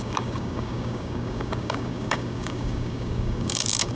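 Shoes being worked under a backpack's elastic bungee-cord lacing: a few sharp clicks and light rubbing, with a louder burst of rustling and clicking near the end.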